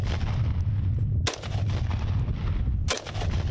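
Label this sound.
rifle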